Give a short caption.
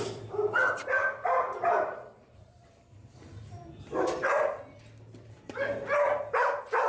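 Dog barking repeatedly in quick runs of short barks with pauses between, over a steady low hum.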